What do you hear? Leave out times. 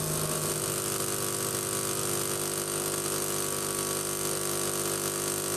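Miniature brass oscillating-cylinder steam engine running fast, a steady mechanical whir.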